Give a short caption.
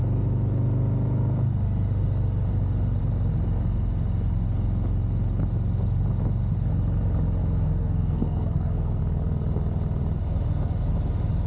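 Motorcycle under way on a twisty road: steady low wind noise on the helmet or bike microphone with the engine running underneath.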